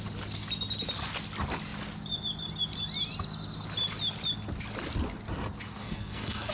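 A plastic micro skiff's hull knocking and scraping on a concrete boat ramp as it is pushed off into the water, with the loudest knocks near the end. A steady low hum runs underneath, and a quick run of high squeaky chirps comes in the middle.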